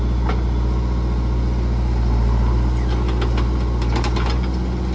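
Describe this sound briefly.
JCB 3DX backhoe loader's diesel engine running steadily while the backhoe digs and dumps soil.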